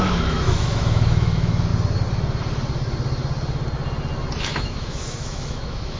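Motor scooter engine running close by, its low hum strongest for the first couple of seconds and then fading into a steady street-traffic rumble. A single sharp click a little after halfway.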